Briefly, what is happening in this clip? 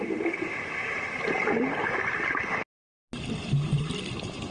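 Pool water heard from under the surface: gurgling and bubbling as a child swims past an underwater camera.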